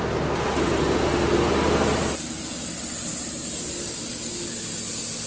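GrimmerSchmidt 175 tow-behind air compressor running steadily at close range. About two seconds in it cuts to a quieter, steady hiss of compressed air blowing out through a lawn sprinkler head, with the compressor's hum faint underneath.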